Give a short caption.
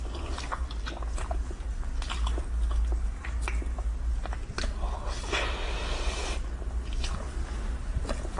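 Close-miked biting and chewing of a frozen mango dessert with an icy shell: sharp crunches and crackles.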